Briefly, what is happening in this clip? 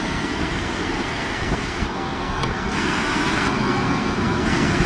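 Ocean surf breaking and washing up a sandy beach: a steady rush of waves that swells and eases gently, with some wind on the microphone.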